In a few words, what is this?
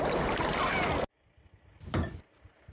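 water, lobster pot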